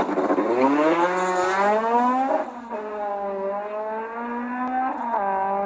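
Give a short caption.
Honda Civic race car's K20 inline-four engine accelerating hard up through the gears, starting with a quick run of sharp cracks.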